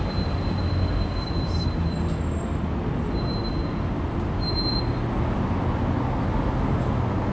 Norma Triangle, West Hollywood, Kalifornien, USA - West Hollywood Street Cafe
Santa Monica Boulevard, West Hollywood, Street Cafe around noon; Zoom Recorder H2N